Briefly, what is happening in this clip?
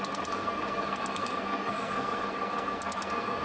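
BHJ 300W laser welding machine running: a steady mechanical drone with a high steady whine, with faint irregular ticks as it spot-welds a stainless steel channel letter seam.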